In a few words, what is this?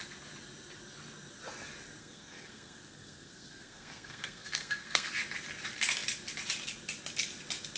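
kitchen clatter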